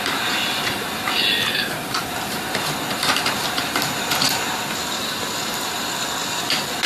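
Small metallic clicks and scrapes of a screwdriver working the speed-control parts loose from the end of a Sunbeam Mixmaster Model 11 motor housing, with a louder cluster of clicks just before the end.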